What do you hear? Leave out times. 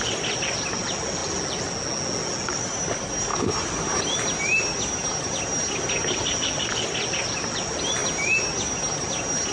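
Steady high-pitched insect drone.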